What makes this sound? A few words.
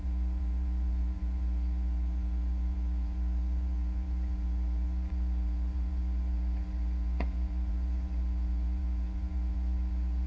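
mains hum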